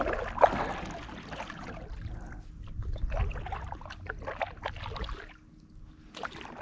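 Kayak paddle strokes in shallow water: the blade dipping and pulling, with irregular splashes and water trickling and dripping off it. The strokes ease off briefly about five and a half seconds in.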